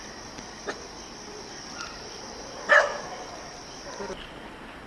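Crickets trilling steadily on one high note, stopping near the end. About two and a half seconds in comes one short, loud, bark-like animal call, with a couple of faint clicks near the start.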